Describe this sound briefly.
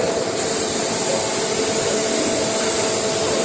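Steady loud hiss of machinery inside a tunnel boring machine, such as ventilation and hydraulic power units, with two steady humming tones underneath.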